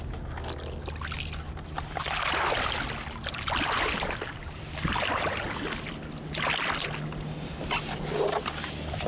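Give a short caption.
Hand paddling a surfboard.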